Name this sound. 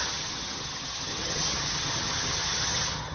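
spray gun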